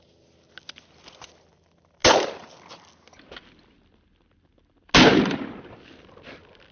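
Two shotgun shots about three seconds apart, each loud with a short echoing tail. A few faint clicks come about a second before the first shot.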